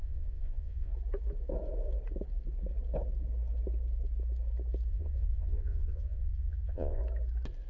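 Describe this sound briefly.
Underwater sound picked up by a camera in its waterproof housing: a steady low rumble of moving water with irregular bursts of gurgling.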